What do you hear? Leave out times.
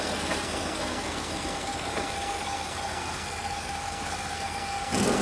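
Engine of a Norwood LumberPro HD36 portable bandsaw mill running steadily as its band blade saws slowly through a large gum log.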